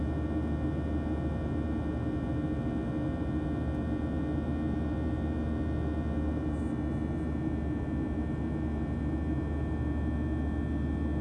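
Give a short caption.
Boeing 737-800's CFM56-7B turbofan engines heard inside the cabin over the wing while climbing out after takeoff.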